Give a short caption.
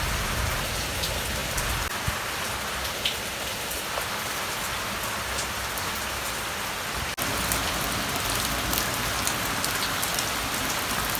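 Steady rain falling, with scattered small clicks and drips.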